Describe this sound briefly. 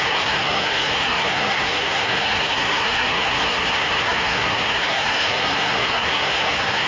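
Hennessey Venom GT's twin-turbo V8 accelerating hard.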